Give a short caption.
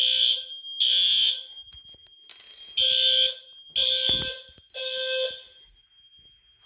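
Fire alarm horns sounding in alarm in the temporal-three evacuation code.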